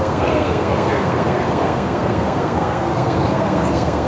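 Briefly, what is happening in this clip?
Steady low outdoor background noise.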